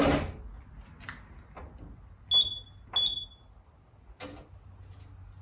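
Simplex 4006 fire alarm control panel giving two short high beeps about half a second apart as its buttons are pressed to reset the system. A short loud knock comes just at the start, and a faint click about a second after the beeps.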